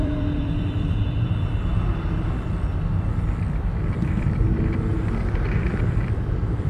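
A steady, dense low rumble with a few faint held tones above it that change pitch every second or two.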